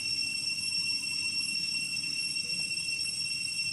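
Steady high-pitched drone of cicadas: several even, unbroken whining tones, over a low steady background noise.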